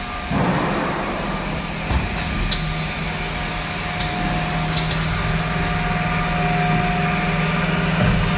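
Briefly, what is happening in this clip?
S8 S468JP automatic edge banding machine running, a steady hum with a few whining tones from its motors.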